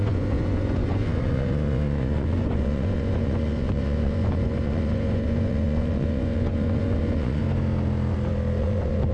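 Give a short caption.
Ducati SuperSport 939's L-twin engine running steadily at cruising speed.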